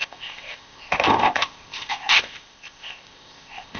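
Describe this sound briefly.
Large knife cutting and splitting green bamboo poles.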